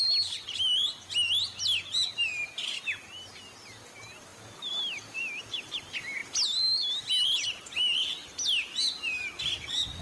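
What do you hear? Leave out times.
Oriental magpie-robin (kacer) singing: a rapid, varied run of loud whistles, chirps and pitch glides with only brief pauses.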